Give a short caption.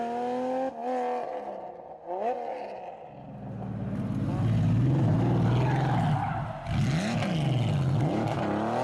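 Historic rally cars, a Fiat 131 Abarth and air-cooled Porsche 911s, driven hard one after another through tight bends. Their engines rev up and fall back through gear changes, and the tyres squeal as the cars slide.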